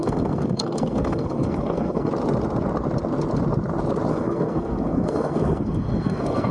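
Wind rushing over the microphone while the bike's tyres roll over a rocky trail, with scattered clicks and knocks from stones and the bike rattling.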